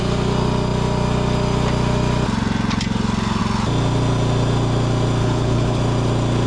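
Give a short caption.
An engine running.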